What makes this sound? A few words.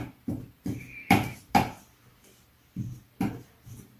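spoon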